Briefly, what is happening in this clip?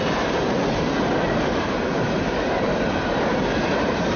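Norfolk Southern freight train of bathtub gondola cars rolling past at close range: a loud, steady rush of steel wheels on rail with scattered clicks.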